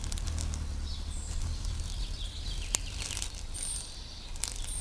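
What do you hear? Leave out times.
Outdoor ambience at a nest: scattered short, high bird chirps over a steady low hum, with a few faint clicks.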